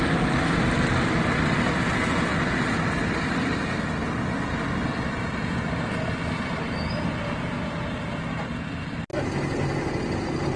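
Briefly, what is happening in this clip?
Large tractor's diesel engine running loudly at close range as it pulls a Pöttinger loader wagon past.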